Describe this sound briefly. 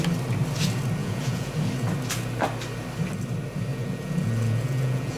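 CNC mill's axis stepper motors and drives moving a spring-loaded carbide drag-engraving scriber across anodized aluminium, with the spindle not turning. A steady low hum, with whines that rise, hold and fall back as the axes speed up and slow down at each move, and a few sharp ticks. These are the creaks and groans of the motors and drives, which doesn't sound good.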